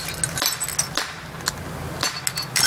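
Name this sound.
airsoft gun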